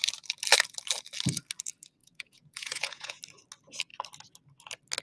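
A trading card pack's wrapper being crinkled and torn open by hand, a run of irregular sharp crackles and snaps, with one soft knock about a second in.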